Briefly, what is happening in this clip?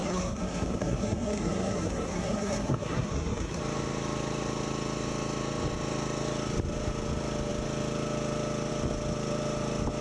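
The AmeriQuip Eagle 40H boom lift's small engine runs at a steady pitch, driving the hydraulics as the upper boom is raised.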